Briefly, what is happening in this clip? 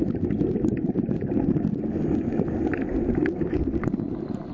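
Muffled underwater rumble and bubbling from divers breathing through regulators, heard through a camera's waterproof housing.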